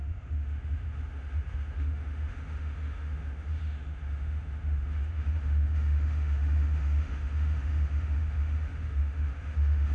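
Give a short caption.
Wind buffeting the microphone of a camera on a road bicycle descending at speed: a heavy, fluttering low rumble with a rushing hiss of air and tyres on asphalt.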